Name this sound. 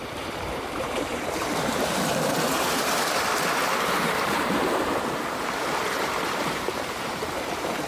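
ocean waves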